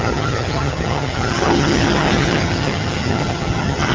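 Small waves breaking and washing up the sand, with wind buffeting the microphone as a steady low rumble. Faint voices of beachgoers sit in the background.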